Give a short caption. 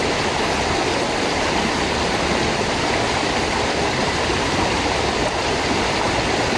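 Running water, a steady, even rush with no breaks.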